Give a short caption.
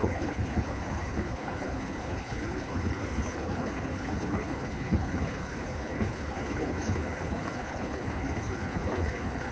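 Electric commuter train running along elevated track, heard from inside the passenger car.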